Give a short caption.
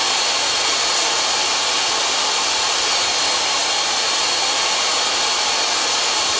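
Jobsite table saw running steadily with a high whine while small pieces of wood are pushed through along the fence.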